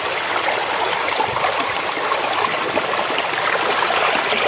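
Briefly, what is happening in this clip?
Fast floodwater rushing over and through a submerged bamboo-and-log footbridge, a steady loud rushing of river current.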